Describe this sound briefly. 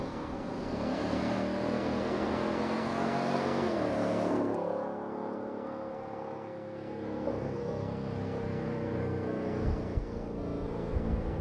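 2024 Ford Mustang Dark Horse's 5.0 L Coyote V8 through an AWE SwitchPath cat-back exhaust: it accelerates away.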